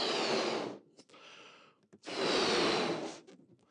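A man blowing two hard breaths into a blue rubber balloon, inflating it. Each breath is a loud rush of air lasting about a second: the first at the start, the second a little past two seconds in.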